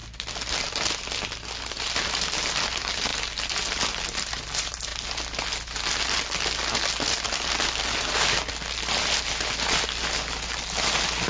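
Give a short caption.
Small plastic bags of diamond-painting drills crinkling and rustling as they are handled and bundled together.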